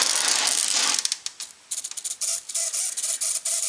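Home-built R2-D2 dome turning on its ring: about a second of rubbing noise, then a fast run of mechanical clicks like a ratchet. A thin steady tone joins about halfway through.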